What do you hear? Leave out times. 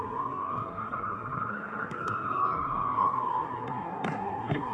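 A siren wailing.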